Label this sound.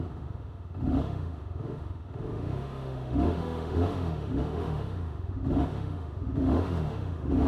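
motorcycle engine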